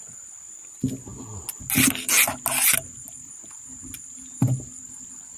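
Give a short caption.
Steady high-pitched insect drone from the riverbank, with rustling and rubbing handling noise close to the microphone as a caught giant river prawn is held and turned in the hands.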